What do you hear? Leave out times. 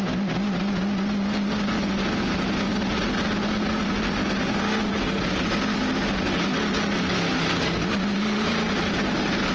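ARCA stock car's V8 engine running very loud, heard from inside the cockpit as the car pulls away from the pits and out onto the track. The pitch holds mostly steady, with a few brief rises as the throttle opens.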